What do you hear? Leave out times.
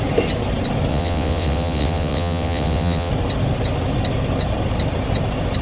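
Semi-truck diesel engine idling steadily, heard from inside the cab.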